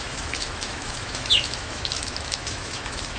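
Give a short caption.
Heavy rain pouring down in a steady hiss.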